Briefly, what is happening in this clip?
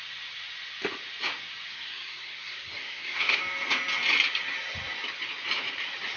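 Corrugated metal roofing sheets being handled and slid over one another, scraping and rattling.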